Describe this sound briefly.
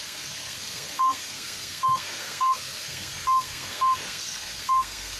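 Six short, identical keypad beeps from a button mobile phone as keys are pressed at an uneven pace.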